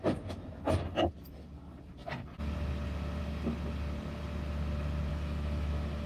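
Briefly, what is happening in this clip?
Several sharp metallic knocks and clatters as a wrench works on the aluminium roller-furling extrusion.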